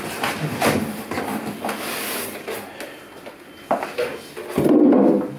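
Cardboard shipping box being opened by hand: flaps rubbing and scraping against each other, with a louder dull thump about five seconds in.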